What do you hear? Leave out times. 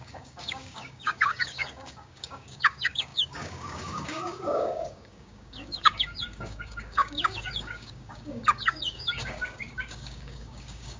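Young Aseel chickens clucking and calling with many short, high calls in quick succession while they feed.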